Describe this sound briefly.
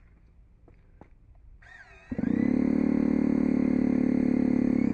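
DLE-35RA single-cylinder two-stroke gas engine on a test stand, running quietly at idle.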